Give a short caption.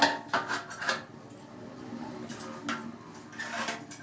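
Scattered light knocks and clicks as polystyrene foam blocks are handled and set into a plastic basin of water.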